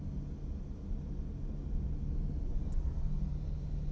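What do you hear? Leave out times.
Steady low rumble of a car driving, heard from inside the cabin: engine and tyre noise on the road, swelling and easing with speed.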